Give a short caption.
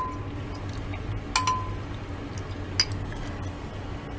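Metal spoon clinking against a small glass bowl of soup.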